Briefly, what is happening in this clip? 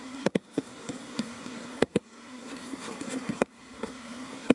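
Laptop keys and trackpad being clicked: about a dozen sharp clicks, several in quick pairs, over a steady low hum.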